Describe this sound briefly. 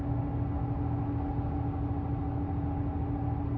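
Scania L94UA articulated bus heard from inside the cabin while it cruises: a steady drone of the diesel engine and driveline with a steady whine, over low tyre and road rumble.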